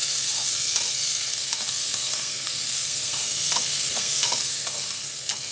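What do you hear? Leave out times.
Onion, garlic and tomato pieces sizzling in hot oil in an aluminium pressure cooker, with a steel slotted ladle scraping and clinking against the pan now and then as they are stirred.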